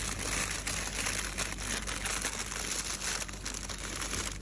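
Plastic wrappers of frozen ice-cream packs crinkling and rustling as hands rummage through them in a chest freezer: a dense, continuous crackle of many quick clicks.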